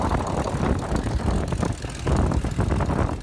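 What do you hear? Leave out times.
Boeing Stearman biplane's radial engine running with the propeller turning, heard from the open cockpit.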